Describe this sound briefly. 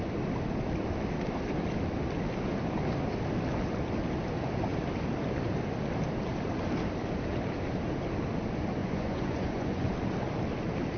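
River water rushing steadily over rocks and shallow rapids: an even, unbroken flowing noise.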